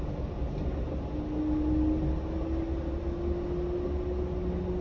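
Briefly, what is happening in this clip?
Yurikamome rubber-tyred automated guideway train running, heard from inside the car.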